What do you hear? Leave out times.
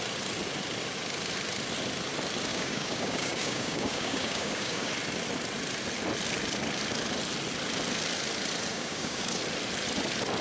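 Heavy surf breaking and washing ashore, with strong wind buffeting the microphone, making a loud, steady roar that swells and eases slightly.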